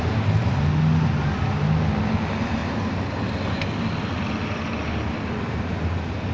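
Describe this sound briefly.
Busy city street traffic: car and bus engines running and passing in a steady rumble.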